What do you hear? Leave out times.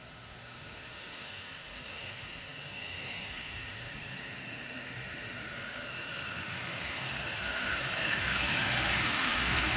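Bike Bug two-stroke bicycle motor running as the bike rides up and past.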